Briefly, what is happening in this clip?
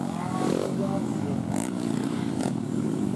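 Several dirt bike engines revving up and down as the riders work through the enduro track.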